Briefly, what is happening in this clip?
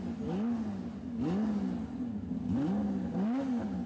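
Porsche 997 GT3 rally car's flat-six engine settling to a steady idle.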